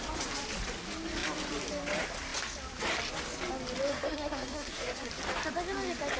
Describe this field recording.
gardens sonority, after the rain, murmur of people